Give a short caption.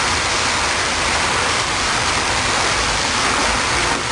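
Steady rushing hiss of water falling from a poolside fountain.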